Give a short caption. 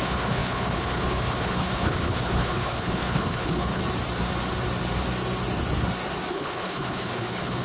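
Wood-Mizer LT40 band sawmill's engine running steadily.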